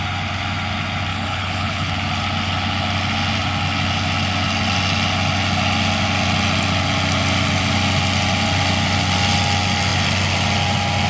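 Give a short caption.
John Deere 6920 tractor's six-cylinder diesel engine running steadily under load while pulling an air seeder.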